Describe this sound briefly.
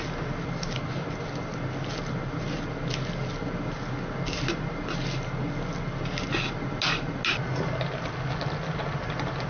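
Kitchen utensil sounds: scattered light clicks and knocks of chopsticks and a spatula against a wooden salad bowl and a frying pan.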